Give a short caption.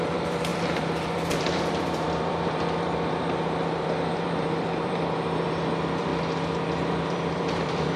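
Cabin sound of a diesel railcar running at a steady speed: the constant drone of its diesel engine over steady rail and running noise.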